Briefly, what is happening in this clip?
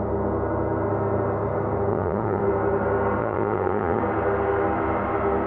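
Large gongs of a triple gong bath, one of them a Paiste, played with a soft fleece-headed mallet, giving a steady, dense wash of overlapping ringing tones.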